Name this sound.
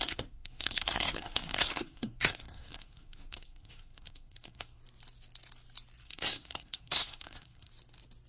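plastic wrapper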